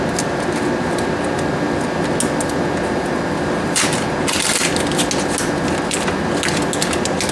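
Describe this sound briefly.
Adhesive bandage being unwrapped.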